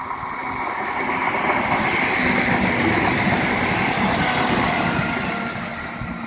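A Slovenian Railways Siemens Desiro electric multiple unit passing on the tracks, with wheel and rail rumble and a faint motor whine. It grows louder to a peak in the middle and then fades as the train moves away.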